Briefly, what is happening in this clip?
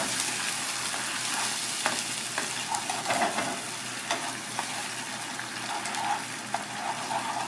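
Red sauce and garlic sizzling in oil in a nonstick frying pan, stirred with a spoon that scrapes the pan.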